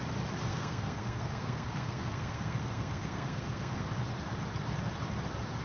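Steady rushing noise of heavy rain falling, with a strong low rumble underneath.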